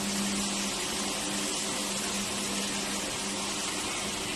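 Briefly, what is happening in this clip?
Electric single-disc floor scrubbing machines running steadily, their brushes scrubbing a wet concrete floor: a constant motor hum under an even scrubbing hiss.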